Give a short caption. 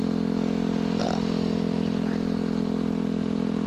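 2010 Yamaha WR250R's 250 cc single-cylinder engine running at a steady cruise on the road. The engine note holds one pitch with no revving, over a steady rush of road and wind noise.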